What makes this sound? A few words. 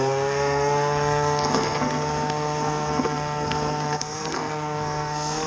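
motor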